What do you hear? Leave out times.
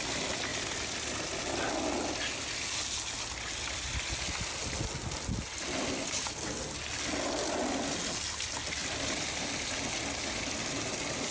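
Water from a garden hose pouring and splashing steadily onto the ground. A dog snapping and lapping at the stream breaks it up now and then, with short splashy surges.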